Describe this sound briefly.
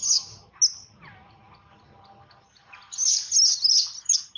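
High-pitched animal chirps and squeals.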